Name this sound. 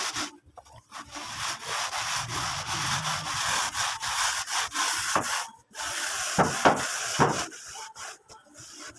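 plastering trowel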